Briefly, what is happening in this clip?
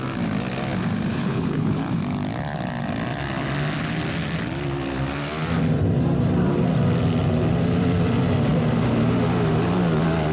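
230cc dirt bike engines racing on a dirt track, the pitch rising and falling again and again as riders rev, shift gears and back off.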